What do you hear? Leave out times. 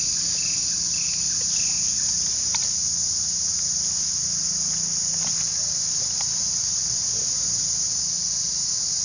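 Steady high-pitched drone of insects.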